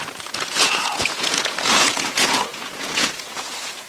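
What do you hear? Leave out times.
Close rustling and crinkling of clothing, gloves and gear being handled as a man kneels down.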